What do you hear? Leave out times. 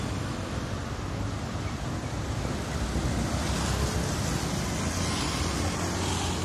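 Dense street traffic of motor scooters and cars passing close by, their engines running in a continuous stream.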